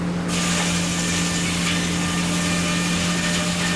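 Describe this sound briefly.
Sawmill machinery running with a steady motor hum.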